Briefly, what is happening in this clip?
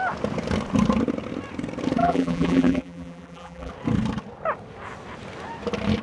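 Bull elephant seals fighting in the surf, calling loudly in pulses, with water splashing around them.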